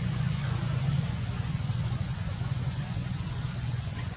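Ambient outdoor sound: a low, steady rumble, with an insect chirping high and evenly about five times a second above it.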